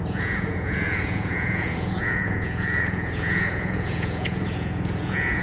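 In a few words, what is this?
bird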